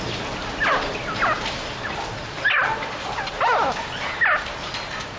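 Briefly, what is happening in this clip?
Caged francolin calling.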